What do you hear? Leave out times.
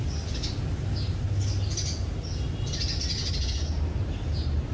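Small birds chirping: many short, high chips scattered throughout, over a steady low rumble.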